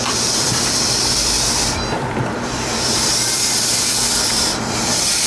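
Small wheeled robot's electric drive motors running in bursts, a high hissing whir that stops briefly about two seconds in and again near the end as the robot drives and turns.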